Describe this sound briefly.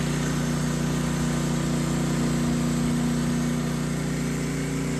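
Kohler Command PRO 14 engine on a Wood-Mizer LX55 band sawmill running steadily at full throttle while its 10-degree SilverTip band blade cuts through an eastern red cedar log.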